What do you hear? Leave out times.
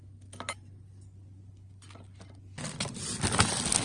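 Sharp clicks and clacks from a pop-up toaster as its lever is worked.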